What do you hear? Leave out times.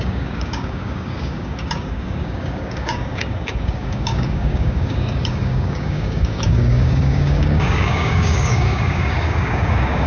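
Electric passenger train passing.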